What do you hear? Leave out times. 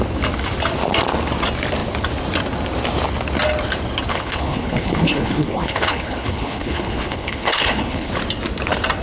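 Scattered clicks, knocks and clinks of a man climbing a ladder fixed to a pine trunk, with his climbing harness and metal gear rattling.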